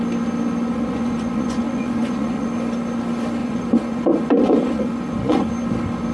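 Hollow plastic car ramps knocking against each other as one FloTool Rhino Ramp is set down and stacked onto the other. There is a quick run of four or five knocks about three and a half seconds in and one more a second later, over a steady low hum.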